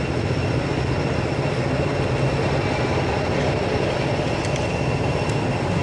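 Steady low rumbling outdoor background noise, with a faint steady high tone above it and a few small ticks near the end.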